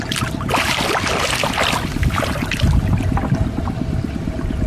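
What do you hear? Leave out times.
Shallow muddy floodwater splashing and sloshing as a person wades barefoot and sweeps their hands through it to feel for fish.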